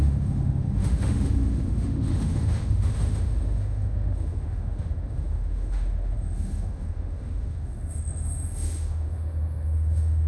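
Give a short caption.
Ride noise from the rear seats of a 2017 Thomas Saf-T-Liner C2 school bus: a steady low engine drone that swells and eases several times as the bus drives. A few sharp knocks and rattles from the body come through.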